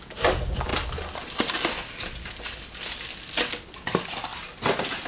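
A knife slitting the tape on a small cardboard parcel, then the cardboard rustling and scraping as the parcel is pulled open, in a run of irregular rustles and sharp clicks.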